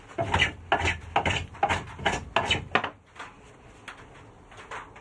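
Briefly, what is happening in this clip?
Hand tool shaving down the edge of a wooden mantel beam in quick, short scraping strokes, coming in bursts with pauses between.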